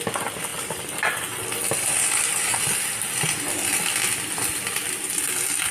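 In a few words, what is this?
frying food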